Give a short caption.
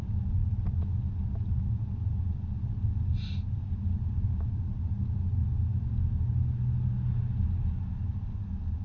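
Steady low rumble of a car driving on a paved highway, heard from inside the cabin.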